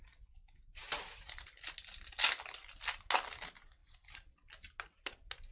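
A trading-card pack wrapper being torn open and crinkled by hand, with a few louder rips, then a quick run of small clicks and taps as the cards inside are handled.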